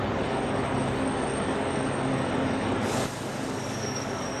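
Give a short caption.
Loram rail grinder's diesel engines running in a steady low drone as the train approaches.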